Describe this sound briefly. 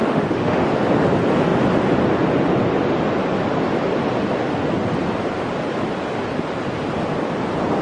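Ocean surf breaking and washing up a sand beach: a continuous rush that swells and eases with each wave.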